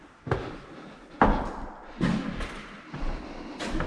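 Footsteps on a bare wooden floor, a step roughly every second, each one a separate knock.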